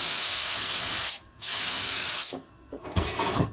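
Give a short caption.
Gravity-fed spray gun, fed from an air compressor at about 25 psi, spraying pre-catalysed clear lacquer.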